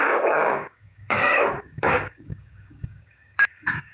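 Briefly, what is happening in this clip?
Metal ladle scraping and stirring against a wok of simmering sauce in short bursts.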